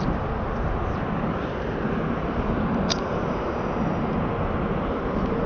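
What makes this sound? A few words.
ambient noise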